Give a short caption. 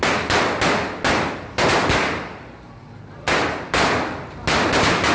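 A Gnanavel Blue Tube 5000 wala firecracker string bursting along the ground: sharp bangs going off in quick, irregular clusters.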